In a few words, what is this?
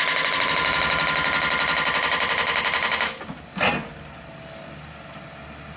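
road planer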